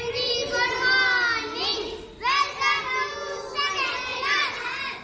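A young schoolgirl singing into a handheld microphone in a high voice, in phrases with long held notes and brief breaths between them.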